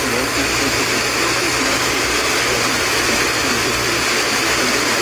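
Weather radio receiving a NOAA Weather Radio broadcast through heavy static hiss, with a faint voice under the noise: the sound of a weak, marginal signal.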